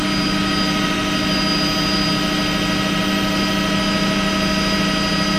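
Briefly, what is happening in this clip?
Helicopter engine and rotors heard from inside the cabin in level flight: a steady drone with several constant whining tones over it.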